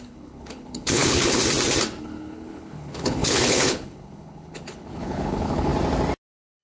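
Pneumatic impact wrench hammering on a truck's wheel nuts in short bursts. One burst ends just after the start, a second lasts about a second, and a shorter one comes near the middle. Quieter noise lies between the bursts, and the sound cuts off suddenly about six seconds in.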